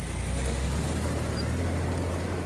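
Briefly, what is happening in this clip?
Jeep's engine labouring as it crawls up a loose dirt hump on open differentials with no lockers, struggling for traction.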